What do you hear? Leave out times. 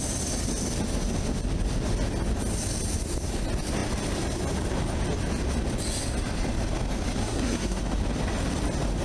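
Freight train's tank cars and boxcars rolling past close by, a steady loud rumble with the wheels clattering over the rails.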